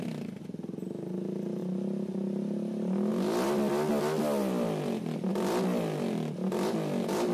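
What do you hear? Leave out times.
Yamaha Vega Force i's single-cylinder four-stroke engine through an Endurance aftermarket muffler, idling.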